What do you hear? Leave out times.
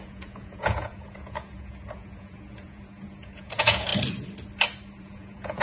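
Plastic toy car-carrier truck and die-cast toy cars being handled: scattered clicks and short clattering runs of plastic and metal clacks as the truck's ramp and the cars are moved.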